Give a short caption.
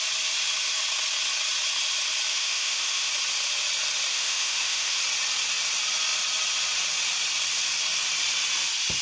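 Battery angle grinder fitted with an 11.5-inch chainsaw conversion bar.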